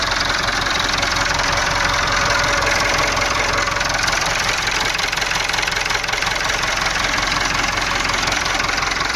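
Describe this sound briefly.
Massey Ferguson 265 tractor's three-cylinder Perkins diesel engine idling steadily while it warms up after a cold start in freezing weather.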